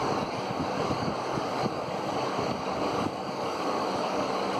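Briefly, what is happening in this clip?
3D hologram LED fan spinning on its stand: a steady rush of air from the whirling blades.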